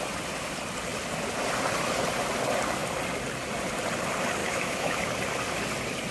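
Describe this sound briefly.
Fast, swollen floodwater in a small canal, rushing and swirling strongly in a steady noise.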